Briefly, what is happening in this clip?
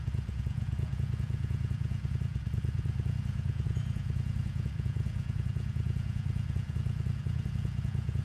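Moto Guzzi Le Mans racing motorcycle's air-cooled transverse V-twin running steadily through open racing silencers, a deep, even pulsing.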